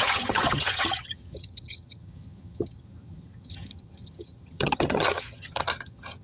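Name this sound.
water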